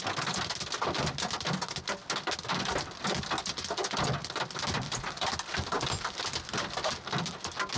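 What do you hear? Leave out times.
Large hail, stones up to baseball size, striking the roof and windshield of a car, heard from inside the cabin.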